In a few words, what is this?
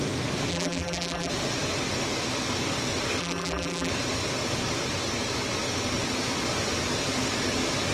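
tram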